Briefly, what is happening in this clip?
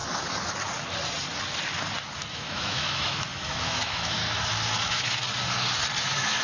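Giant slalom skis carving turns on the race course snow.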